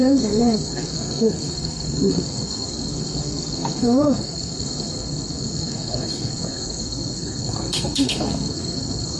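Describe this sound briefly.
Steady high-pitched insect chorus, an unbroken hum that holds through the whole stretch.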